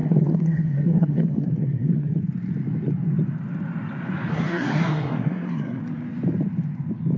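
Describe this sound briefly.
Wind buffeting a handheld phone's microphone while riding a bicycle on a road.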